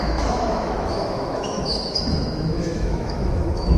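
Echoing sports hall between volleyball rallies: short high squeaks of sneakers on the court floor, a ball thud near the end, and indistinct voices.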